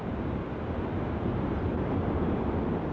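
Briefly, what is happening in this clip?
Steady low rumble of an erupting volcanic fissure, mixed with wind on the microphone.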